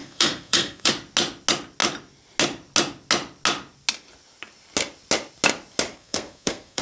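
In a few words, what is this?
hammer on anvil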